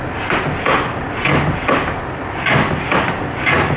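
Hand plane running on its side along a waxed mitre shooting board, shaving thin curls off the mitred end of a wooden piece. About five quick strokes, roughly one a second, each a pair of short scrapes.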